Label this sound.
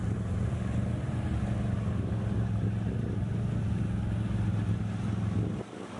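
ATV engine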